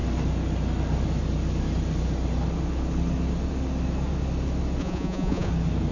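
Bucket truck's engine idling steadily: a low, even hum under a constant hiss.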